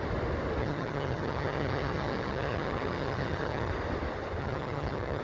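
Steady wash of sea surf breaking on a sandy beach, with wind rumbling on the microphone.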